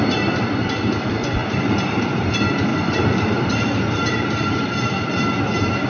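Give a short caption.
A Rhaetian Railway Bernina line train rolling slowly, its steel wheels squealing on tight curves, with scattered clacks from the rails.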